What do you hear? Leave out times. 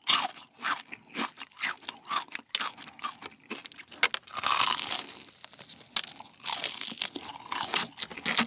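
Crispy deep-fried BBQ Golden Olive chicken being bitten and chewed close to the microphone.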